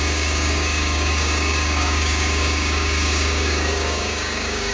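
A milking machine's vacuum pump motor running with a steady hum. Near the end the low drone changes to a fast pulsing.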